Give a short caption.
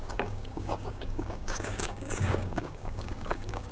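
Close-miked eating sounds: biting into, tearing and chewing a large sesame-glazed braised meat on the bone, in short irregular wet smacks and crackles over a low steady hum.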